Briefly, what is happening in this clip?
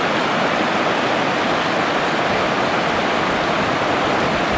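Rushing water: a steady, even rush with no change in level.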